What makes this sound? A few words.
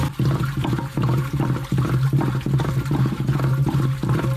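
butter churn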